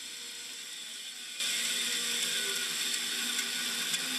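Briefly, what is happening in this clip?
Charnwood B350 bandsaw running, its new blade cutting through a piece of pine with little effort.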